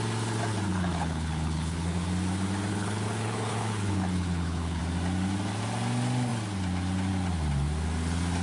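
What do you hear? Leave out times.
Jeep Grand Cherokee engine working under load as the SUV is driven through deep mud.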